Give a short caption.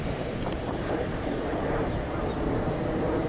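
Wind buffeting the microphone of a camera on a moving bicycle, a steady low rush, with the hum of bicycle tyres rolling on asphalt and a few faint ticks.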